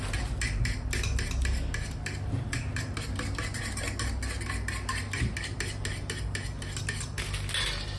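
A metal fork whisking liquid batter in an enamel bowl, its tines clicking quickly and repeatedly against the bowl, with one louder knock near the end.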